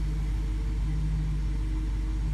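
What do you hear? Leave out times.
Plymouth Belvedere's 440 big-block V8 idling with a steady low rumble, heard from inside the cabin.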